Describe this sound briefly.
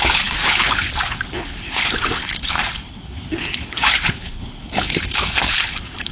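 Shallow river water splashing and sloshing as a catfish is released by hand at the bank, in several uneven bursts.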